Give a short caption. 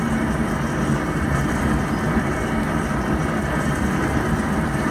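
Coal forge burning hard on forced air from its blower: a steady rumble of blower and fire.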